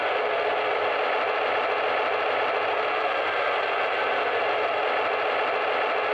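Lionel Railsounds II soundboard in an O-gauge model diesel locomotive playing its diesel engine running sound through the locomotive's speaker, held steady with the throttle turned up.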